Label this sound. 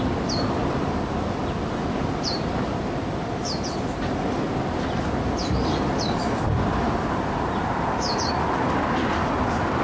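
bird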